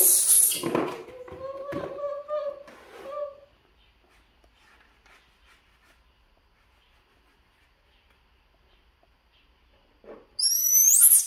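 Baby macaques calling: a shrill, high-pitched squeal at the start, softer gliding calls over the next few seconds, then a pause and another loud, high squeal with a wavering pitch near the end.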